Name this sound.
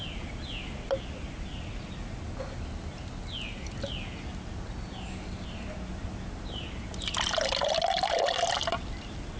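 liquid pouring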